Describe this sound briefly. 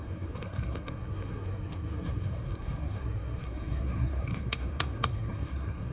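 Handling of small hard parts.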